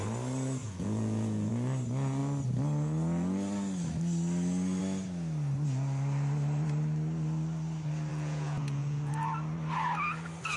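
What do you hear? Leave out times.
Rally car engine revving hard through the gears on a loose, dusty stage, the pitch climbing and dropping several times with each shift.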